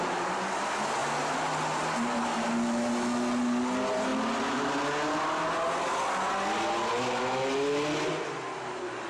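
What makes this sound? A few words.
car engine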